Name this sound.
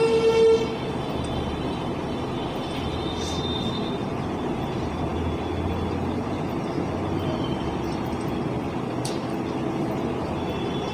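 vehicle horn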